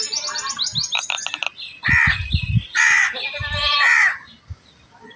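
Birds calling: a quick run of high chirps, a few sharp clicks, then three louder, harsh calls about a second apart.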